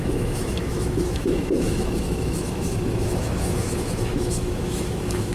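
Dry-erase marker writing on a whiteboard: faint, scratchy strokes with a soft knock about one and a half seconds in, over a faint steady hum.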